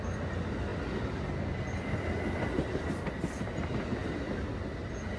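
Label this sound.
passenger train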